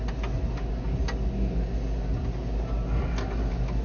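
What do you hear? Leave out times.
A steady mechanical hum with a low rumble runs throughout. Scattered light clicks and taps come from handling the copper capillary tube and sensing bulb against the evaporator coil.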